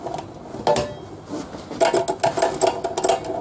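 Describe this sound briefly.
Stainless steel flan mold's lid being fastened: the clip latches snap shut and metal clinks on metal.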